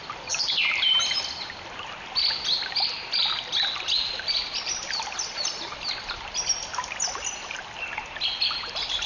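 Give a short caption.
Nature-sound recording of several birds singing and chirping in short, overlapping phrases, over the steady rush of running water.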